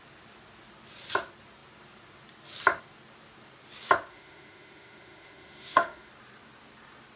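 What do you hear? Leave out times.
Cleaver chopping a red onion on a wooden cutting board.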